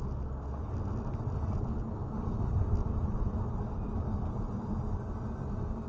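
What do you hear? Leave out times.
A car driving along an open road, heard from inside the cabin as a steady low rumble of tyres and engine.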